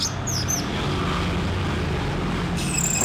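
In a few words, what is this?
thrush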